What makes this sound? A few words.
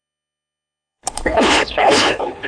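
sneeze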